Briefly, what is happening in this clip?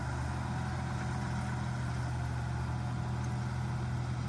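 Diesel engine of heavy earthmoving machinery running steadily.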